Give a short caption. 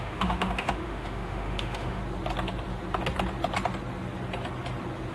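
Computer keyboard typing: sharp keystrokes in short bursts, with pauses between them.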